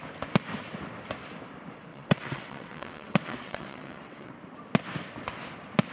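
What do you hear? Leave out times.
Aerial fireworks display: shells bursting in a rapid, irregular stream of sharp bangs, often in quick clusters, over continuous crackling.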